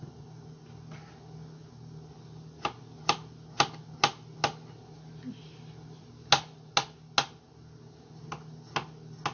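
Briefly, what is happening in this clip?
Kitchen knife chopping boiled potatoes on a cutting board.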